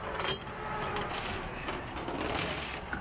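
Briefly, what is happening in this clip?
Steel tow chains and hooks clinking and rattling against the steel diamond-plate deck of a rollback tow truck bed as they are handled, over the steady low rumble of the truck's engine running.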